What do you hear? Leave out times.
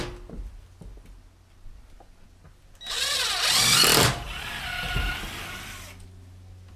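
Cordless drill run in three bursts, its whine sliding in pitch as the motor speeds up and winds down.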